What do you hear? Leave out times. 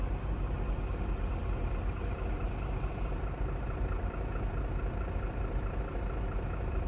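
Iveco Stralis AD260S45 truck's six-cylinder diesel engine idling steadily, heard from inside the cab.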